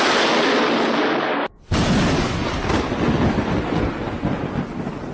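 Two thunderclaps from nearby lightning strikes. The first is a sudden, very loud crack with the flash, rumbling for about two seconds before it cuts off. A second clap hits a moment later and rolls on, slowly fading.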